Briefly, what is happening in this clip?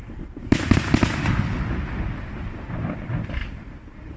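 Fireworks display: three separate heavy bangs of bursting shells with a rolling tail.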